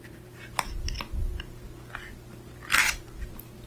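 Paper and a sticker sheet being handled on a planner page: a few faint small clicks, then a short crinkle of paper about three seconds in.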